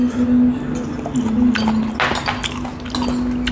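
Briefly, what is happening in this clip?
Spoons clinking against ceramic bowls and plates, a handful of sharp clinks, mixed with close chewing of bamboo shoots dipped in fermented fish sauce, over a faint steady hum.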